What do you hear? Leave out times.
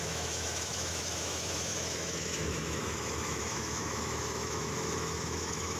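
Tractor-driven wheat thresher running steadily: the tractor engine's drone together with the whirr and hiss of the thresher drum and blower as it threshes wheat.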